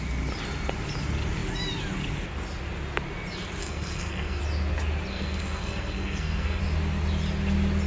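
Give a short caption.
A kitten meowing.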